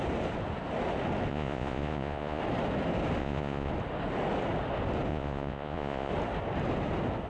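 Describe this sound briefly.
Wind rushing over the microphone of a camera worn by a downhill skier, mixed with skis hissing and scraping over snow, swelling and easing with the descent.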